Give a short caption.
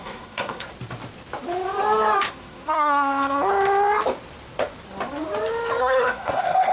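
Chickens calling in bursts of bending, squawking notes.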